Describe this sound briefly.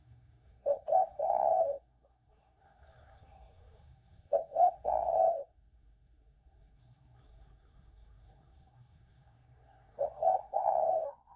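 Spotted dove cooing.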